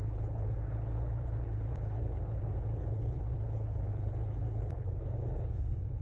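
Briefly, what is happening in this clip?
Off-road vehicle engine running along a rocky trail under a steady low rumble, the engine note rising and falling with the throttle.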